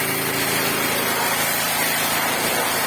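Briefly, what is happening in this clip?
High-pressure water spray hissing steadily against a motor grader's steel frame, over the even hum of a running motor.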